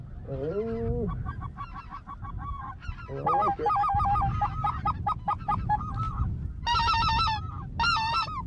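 Flock of greater white-fronted geese (specklebellies) calling: rapid, high, yelping notes that start about a second in, grow dense and louder about three seconds in, and come in the loudest bursts near the end.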